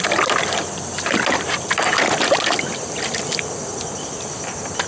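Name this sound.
agility tunnel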